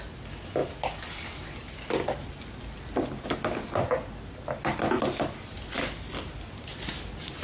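Tissue paper rustling and crinkling in short, irregular bursts as it is handled and folded, with small clicks and taps.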